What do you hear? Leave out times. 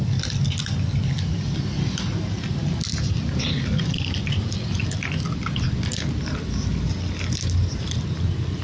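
Cats and kittens chewing and biting puffed cracker sticks, with scattered sharp crunches over a low steady hum.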